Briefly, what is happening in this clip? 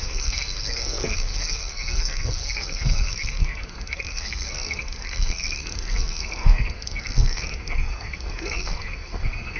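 Night chorus of frogs croaking in a steady, quick rhythm over a continuous high trill of insects. Scattered thumps and rustles of footsteps on a dirt path come through.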